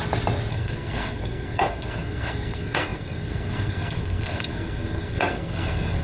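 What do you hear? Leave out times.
Kitchen knife cutting a cooked okonomiyaki and knocking on the cutting board.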